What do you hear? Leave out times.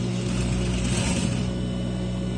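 Industrial sewing machine's motor humming steadily at rest.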